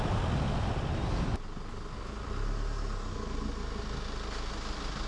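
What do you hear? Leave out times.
Pickup truck driving slowly over a potholed dirt road: steady tyre and road rumble with repeated knocks and rattles as it goes through the holes.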